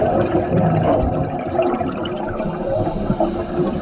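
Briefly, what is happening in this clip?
Underwater sound of a diver breathing through a scuba regulator.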